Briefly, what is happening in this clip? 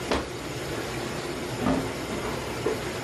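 Kitchen pots, pans and utensils knocking and clattering in short bursts over a steady rushing noise.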